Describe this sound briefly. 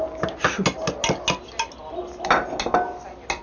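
Crockery and cutlery clinking on a breakfast table: mugs, plates and spoons knocking together in a scattered series of short, sharp clinks.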